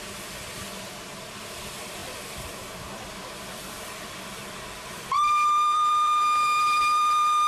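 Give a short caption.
Steam locomotive standing with a steady hiss of escaping steam.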